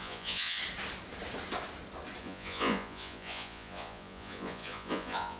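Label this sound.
clicker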